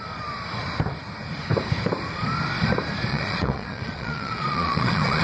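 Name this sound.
fireworks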